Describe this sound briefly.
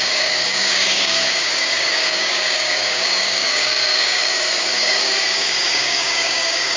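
Blade Nano CP X micro RC helicopter flying: a steady high-pitched whine from its electric motors and spinning rotors.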